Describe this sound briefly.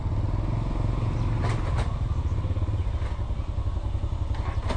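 Road traffic: motorbike and vehicle engines running close by in a steady rumble.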